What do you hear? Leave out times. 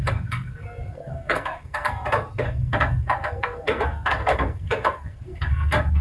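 Spanner tightening the bolts that hold an air-conditioner outdoor unit on its steel wall bracket: a run of irregular metallic clicks and clanks, with a steady low rumble underneath.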